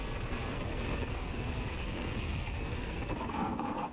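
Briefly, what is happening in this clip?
Wind rushing over the microphone and the tyres of a Scott Ransom 900 Tuned mountain bike rolling over dirt singletrack on a descent.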